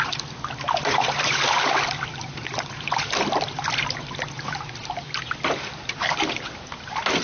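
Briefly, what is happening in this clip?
Pool water splashing and sloshing in repeated short, irregular splashes.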